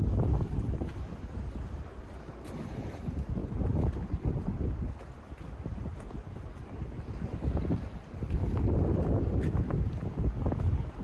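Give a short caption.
Wind buffeting the microphone in uneven gusts, over the sea washing against the shore.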